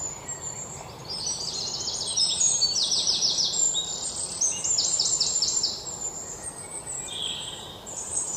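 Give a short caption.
Birds singing.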